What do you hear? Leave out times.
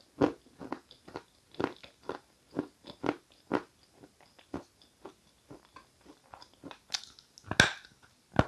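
Close-up crunching and chewing of a lump of dry 'Giant' edible chalk: sharp crunches at each bite.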